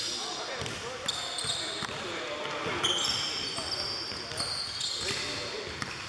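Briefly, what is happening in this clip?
Basketball game sounds on a hardwood gym floor: sneakers squeak in short, high-pitched chirps again and again, and the ball is dribbled with sharp bounces. The large hall is echoey.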